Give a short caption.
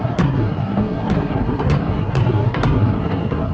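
Aerial fireworks shells bursting.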